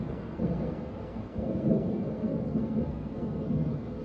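Low rumbling noise from the dance's sound score, swelling and easing in several waves with no clear tune or beat.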